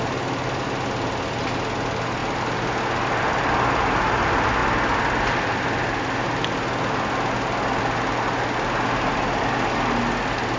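Steady room noise: a low hum under an even hiss, with one faint click about six seconds in.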